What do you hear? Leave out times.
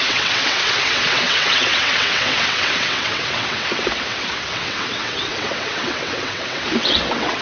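Steady rushing of water from a waterfall and its rocky stream.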